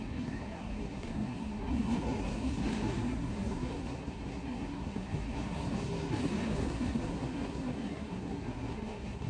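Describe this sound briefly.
A passing train's passenger coaches rumbling and clattering along the track: a loud, steady wheel-on-rail noise.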